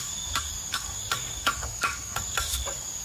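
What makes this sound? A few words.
machete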